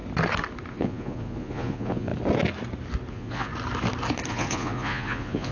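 Gift wrapping paper and paper gift bags crinkling and rustling as a cat noses and paws into the presents: a few sharp crackles in the first three seconds, then continuous crinkling through the second half.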